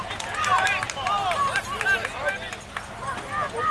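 Many overlapping voices calling and chattering at once from players, coaches and sideline spectators at a youth football game, mostly high children's and adults' shouts with no one voice clear, mixed with scattered sharp clicks.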